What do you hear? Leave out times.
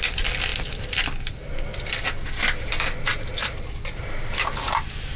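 Packaging crinkling and rustling.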